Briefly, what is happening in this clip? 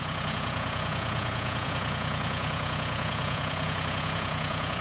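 Hy-dynamic Dynahoe backhoe's Detroit Diesel four-cylinder diesel engine running.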